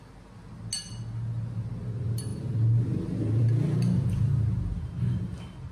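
A metal spoon clinks against a ceramic bowl a few times, sharpest about half a second in, over a low rumble that swells through the middle and fades near the end.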